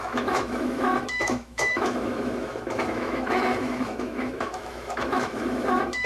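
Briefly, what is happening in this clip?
Cricut cutting machine running: its motors whine in shifting pitches as the blade carriage and mat move back and forth, cutting thick gasket material with a deep-cut blade.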